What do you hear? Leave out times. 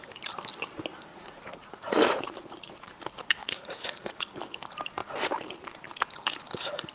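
Close-miked eating of spicy stir-fried rice noodles: wet chewing and mouth clicks, with several short slurps as strands of noodle are sucked in.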